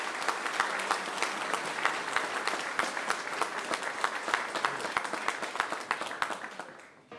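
Audience applauding in a hall, a dense steady clapping that fades out near the end. A brass band starts playing just as it dies away.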